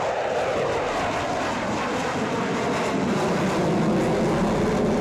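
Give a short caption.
Avro Vulcan's four Rolls-Royce Olympus turbojets at high power as the bomber climbs away overhead.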